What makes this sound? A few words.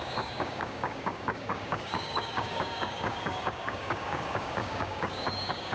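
horse hooves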